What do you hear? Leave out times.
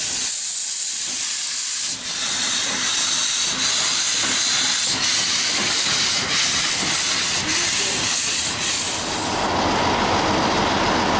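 Narrow-gauge steam locomotive Mh.6 moving slowly with steam hissing from its open cylinder drain cocks, a loud steady hiss.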